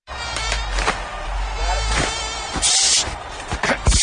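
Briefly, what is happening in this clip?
A fly buzzing, its high pitch wavering as it circles, starting after a brief silence. Three short rushing swishes cut through it, a couple of them ending in a thud.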